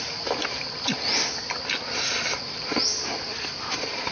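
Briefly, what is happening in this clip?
Steady high-pitched insect drone from the forest.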